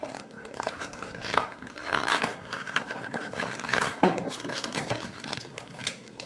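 A small foil blind bag crinkling in quick, irregular crackles as hands tear it open and crumple it.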